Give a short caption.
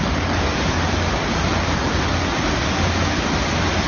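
Steady rush of water streaming over the surface of an artificial surf wave ride, an even hiss with a low rumble underneath.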